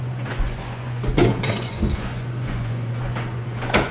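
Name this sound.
dishes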